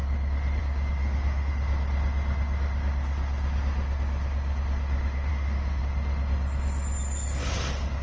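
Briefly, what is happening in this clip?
SNCF BB 67300-class diesel locomotive idling with a steady deep hum.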